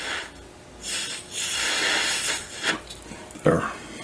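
Breath blown steadily through a jeweler's mouth blowpipe, pushing a lamp flame onto a solder joint on a charcoal block. It comes as long hissing blows with short pauses to inhale. A sharp knock comes near the end.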